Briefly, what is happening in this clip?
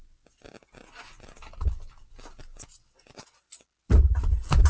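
Stack of trading cards in rigid plastic toploaders handled in gloved hands.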